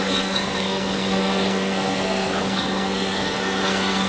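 IIDA moulder running steadily, milling a wooden trim profile at a slow feed for a finer finish, together with the mill's dust collection: a continuous whir with a steady low hum underneath.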